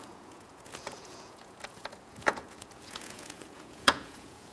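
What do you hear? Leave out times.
Hands and a tool working plastic bumper-cover trim and a push-in retainer on a Toyota RAV4's front end: scattered sharp clicks and light taps, with four louder clicks spread through the stretch, the first the loudest.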